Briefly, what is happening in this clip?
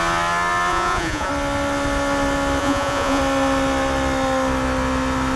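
Yamaha FZR250R's 250 cc inline-four engine running at high revs while climbing, with wind noise. The pitch rises slowly.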